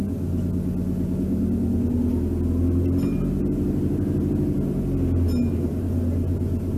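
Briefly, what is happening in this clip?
A London bus's engine and drivetrain heard from inside the passenger saloon while the bus accelerates.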